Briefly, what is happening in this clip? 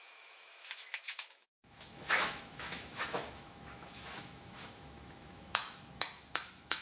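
Metal clicks, clinks and knocks of tools and steel parts being handled while a Borg-Warner T56 manual transmission is taken apart, with several runs of rapid clicking.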